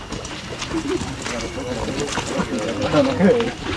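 Several people talking while walking, with footsteps on a wet dirt path.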